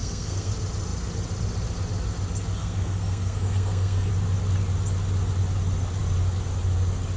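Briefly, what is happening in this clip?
A steady low hum throughout.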